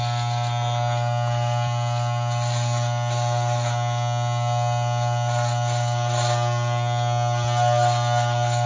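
Corded electric hair clippers running with a steady low buzz while shaving short hair down to the scalp, with a brief scratchy rasp a few times as the blade bites into hair.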